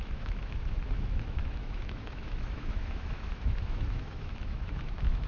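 Wind buffeting the microphone with waves breaking and spraying in rough seas: a steady, heavy low rumble with a hiss of surf over it.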